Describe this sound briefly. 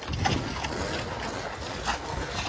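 A long-handled roofing tear-off tool scraping and knocking against a bare plywood roof deck as tile debris and old nails are cleared off. The knocks come irregularly throughout, over a low rumbling background.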